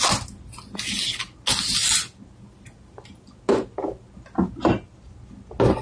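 Light handling noises on a kitchen counter: a click, two short rustles about a half to one and a half seconds in, then a few scattered soft taps and clicks.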